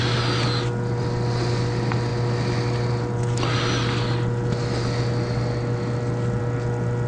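Steady low electrical hum, with a few soft rustling handling noises as the thrust washers and a tube of assembly lube are handled.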